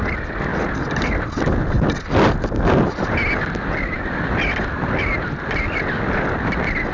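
Air rushing over a model rocket's onboard camera microphone in flight, with the airframe knocking and rattling and two louder buffets about two and a half and three seconds in.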